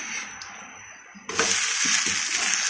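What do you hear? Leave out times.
A steel spatula scrapes and clicks against a dosa griddle as a pearl-millet dosa is loosened and flipped, with a light frying sizzle underneath.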